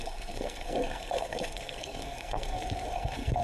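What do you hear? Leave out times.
Underwater sound heard through an action camera's housing.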